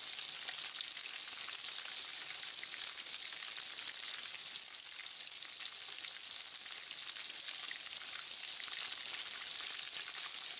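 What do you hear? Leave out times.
Chicken karaage deep-frying in hot oil, sizzling steadily.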